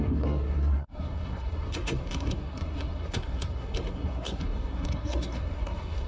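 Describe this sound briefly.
Ratchet straps being thrown over a load and tightened: irregular metallic clicks and rattles of the ratchet buckles and hooks, over a steady low hum.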